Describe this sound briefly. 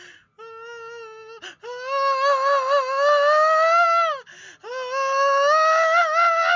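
A man's wordless singing.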